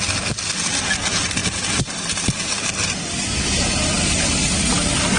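A steady low machine hum under a hiss, with a few short clicks.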